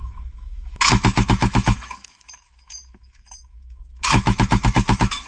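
DShK 12.7 mm heavy machine gun firing two short bursts of about ten rounds each, a few seconds apart, at a rate of about ten shots a second.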